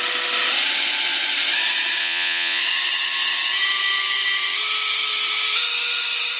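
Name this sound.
brushless motor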